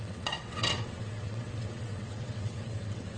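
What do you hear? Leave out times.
A spatula stirring boiled potato pieces into a sizzling tomato masala in a kadhai.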